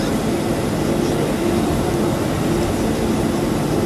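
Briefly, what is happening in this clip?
Steady engine and cabin noise of a jet airliner taxiing, heard from inside the passenger cabin: a low, even rumble with a faint low tone that comes and goes.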